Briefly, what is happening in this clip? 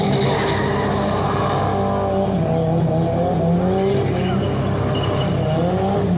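Chevrolet Chevette wagon doing a long burnout and drifting in circles: the engine revs up and down at high rpm in repeated pulls while the rear tyres squeal and skid almost without a break.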